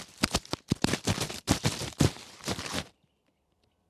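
Loud, dense crackling and crunching rustle right at a clip-on microphone, many sharp cracks in quick succession, cutting off abruptly about three seconds in.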